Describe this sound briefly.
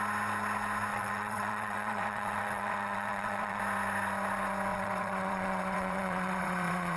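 Yamaha R1's inline-four engine running at a steady cruise under wind and road noise.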